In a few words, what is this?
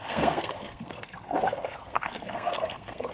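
kayak paddle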